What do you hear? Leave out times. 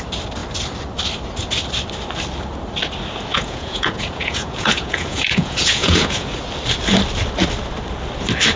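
Nylon hammock strap and fabric being handled.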